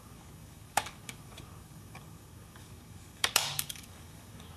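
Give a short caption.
Plastic snap clips of a Lenovo ThinkPad T470's bottom case popping loose as a pry tool works along the seam with the palm rest: scattered sharp clicks and snaps, irregularly spaced, with a few short scraping sounds of the tool in the seam.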